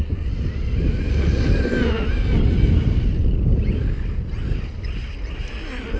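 Wind buffeting the microphone, with the whine of a Traxxas X-Maxx RC truck's electric brushless motor rising and falling in pitch as it drives through snow.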